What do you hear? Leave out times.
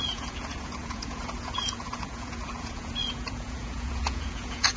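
Small screwdriver turning screws into the plastic top cap of an e-bike battery, with irregular light clicks and taps of tool on plastic and metal as the lock housing is put back together.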